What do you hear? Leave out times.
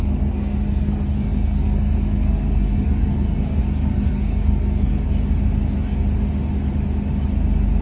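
Steady low hum and rumble inside a stationary KTM ETS electric train carriage as its onboard equipment runs, with a constant tone in the hum and a few faint ticks.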